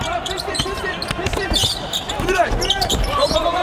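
Basketball being dribbled on a hardwood court during live play, with repeated short bounces amid voices on the court.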